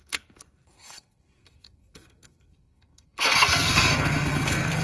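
Polaris Sportsman 90's two-stroke engine being started: after a few faint handling clicks, a loud start attempt begins suddenly about three seconds in, runs for about two seconds and cuts off.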